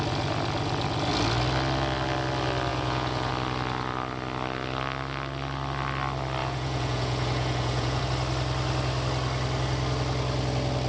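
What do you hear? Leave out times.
Aerobatic airplane's piston engine and propeller running steadily.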